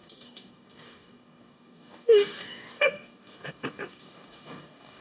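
Small dog playing with a balloon: two short yips about two and two and a half seconds in, with a few sharp taps and rustles of the balloon scattered around them.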